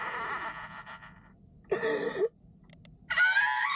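A man's exaggerated fake crying: a wavering wail trails off, then comes a short sob about two seconds in and another loud wailing outburst near the end.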